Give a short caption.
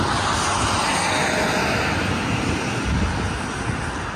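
Outdoor city ambience.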